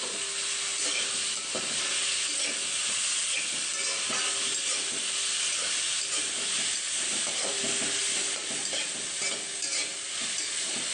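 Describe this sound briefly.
Vegetables sizzling in a hot metal wok while a spatula stirs them, clicking and scraping against the pan.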